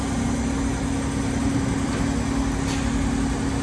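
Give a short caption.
Steady mechanical hum with one held tone underneath.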